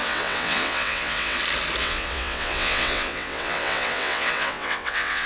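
Battery-powered toy train running along plastic track: a steady whirring rattle from its small motor and wheels, with a few clicks near the end.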